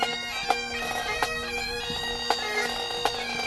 Berlin, Tempelhofer Feld - bagpipe players practising
a group of bagpipe players practising
(Sony PCM D50)
Deutschland, May 2020